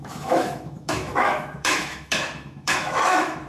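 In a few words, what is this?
spoon in pot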